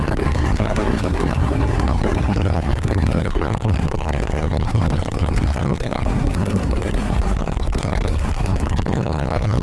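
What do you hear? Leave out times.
CX-20 quadcopter's motors and propellers running steadily in flight, a loud, unbroken hum heard close from the camera carried on the drone, with wind rushing over its microphone.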